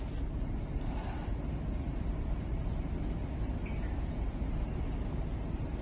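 Steady low hum of room tone, with one short sharp click at the very start.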